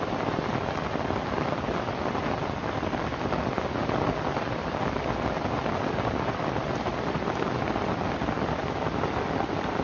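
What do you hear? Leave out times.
Steady rain falling on a thatched roof of lontar palm leaves, an even hiss of many drops with no let-up or thunder.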